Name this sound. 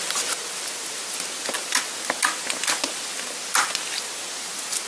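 slime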